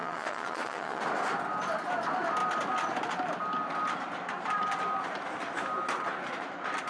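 Reversing alarm of a Caterpillar 953D track loader, sounding a high-pitched beep repeated many times at uneven intervals, over background voices and scattered knocks.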